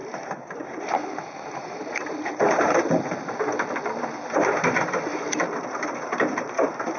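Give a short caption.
Racing pigeons cooing, with scattered sharp clicks and a few louder rustling bursts mixed in.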